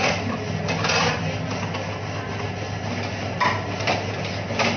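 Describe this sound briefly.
Steady low hum with a few light knocks and rustles scattered through.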